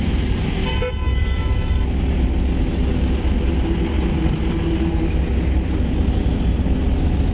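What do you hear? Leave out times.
Steady low engine and road rumble heard from inside a moving truck's cab, with a few short vehicle-horn toots.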